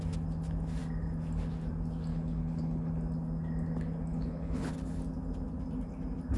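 Summer night ambience: a steady low mechanical hum under a faint, thin, high insect trill, with two sharp clicks near the end.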